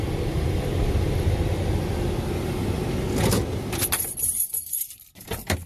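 2002 Ford F-150 cab interior with the truck running, a steady low drone. About three seconds in there is a sharp knock, after which the engine sound is gone and light metallic jingling and clicking follow.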